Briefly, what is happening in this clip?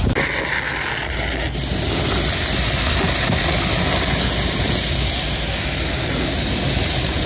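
Water spraying from a garden hose nozzle onto a car roof.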